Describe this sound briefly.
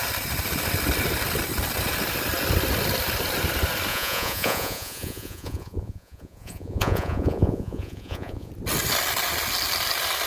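Saker mini 20-volt battery electric chainsaw with a 4-inch bar running and cutting through seasoned walnut branches.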